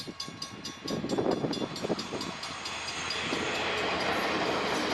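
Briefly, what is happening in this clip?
Mechanical level-crossing bells ringing with steady, even strokes.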